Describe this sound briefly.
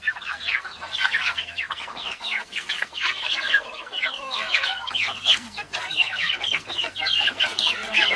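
A flock of domestic chickens clucking continuously, many birds calling over one another.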